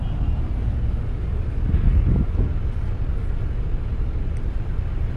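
Steady low rumble of a moving bus, engine and road noise heard from inside the passenger cabin.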